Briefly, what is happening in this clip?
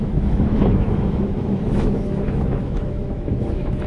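Boat engine running steadily with a low hum, with wind buffeting the microphone.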